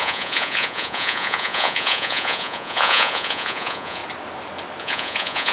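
Plastic wrapper of an individually wrapped snack bar crinkling as it is handled, in irregular crackly bursts. It is loudest about halfway through and again near the end.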